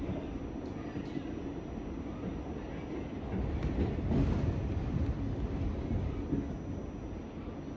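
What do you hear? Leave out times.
R46 subway car running along the track, heard from inside.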